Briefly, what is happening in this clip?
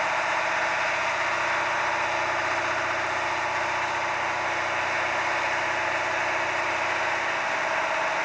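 KiHa 183 series diesel railcars idling at a standstill, a steady engine drone with several held tones.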